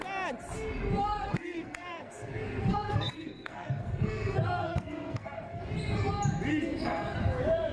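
A basketball bouncing on a hardwood gym floor, echoing in a large hall, with people's voices calling over it.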